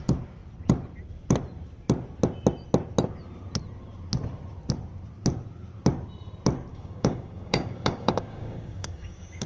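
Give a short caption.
Club hammer striking anchor bolts through a steel base plate into concrete.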